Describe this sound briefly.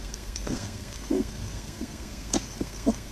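A puppy licking and smacking its lips: scattered soft, wet mouth clicks and smacks, a few at a time.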